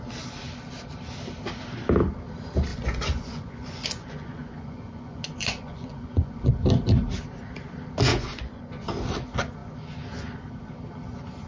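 Scissors cutting the yarn tail of a finished crochet piece: a run of sharp snips and clicks, the loudest a little past the middle, with light rustling of yarn being handled.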